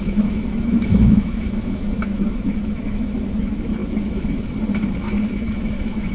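Muffled underwater pool ambience picked up by a submerged camera: a steady low rumble with a few faint clicks and knocks from the players moving in the water.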